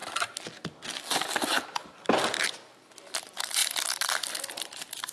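Foil wrapper of a trading card pack crinkling and tearing as it is opened by hand, in irregular rustles, with one sharp loud snap about two seconds in.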